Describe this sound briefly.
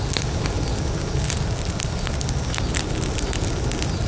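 Bonfire crackling: irregular sharp pops and snaps of burning wood over a low steady rumble of the flames.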